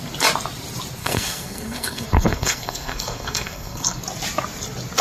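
A person chewing a mouthful of chicken curry with roti by hand, close to the microphone: scattered soft smacks and clicks of the mouth, loudest in a short cluster about halfway through.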